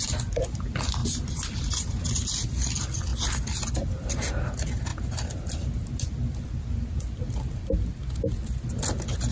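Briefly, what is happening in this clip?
Small scissors snipping through folded printer paper in a series of short cuts, with runs of quick small clicks and paper rustling.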